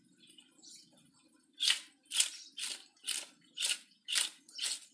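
Wooden-handled knife scraping the large scales off a big fish, in quick, even strokes about two a second, each a crisp crackling rasp as the scales come loose. The strokes begin after a short lull.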